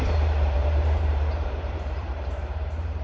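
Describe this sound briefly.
Long Island Rail Road diesel train with double-deck coaches passing over a bridge.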